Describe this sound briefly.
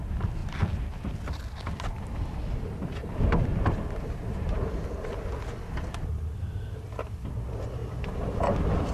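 Gusty wind rumbling on the microphone, with scattered knocks and rustles of sketchbook paper being handled and blown about.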